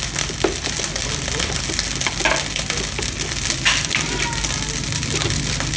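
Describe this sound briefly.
Fried rice sizzling faintly in a pan over a gas burner, a steady hiss.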